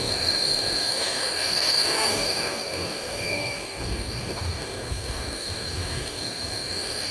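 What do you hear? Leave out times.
Homemade RC helicopter in flight: a steady high whine from its brushless main motor and rotor.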